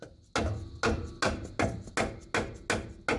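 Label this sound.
hammer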